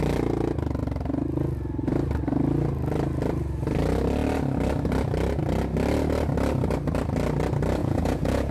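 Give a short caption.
Off-road vehicle engine running under load on a rough trail, its pitch rising and falling as the throttle goes on and off, with rattling and clatter from the vehicle over bumps.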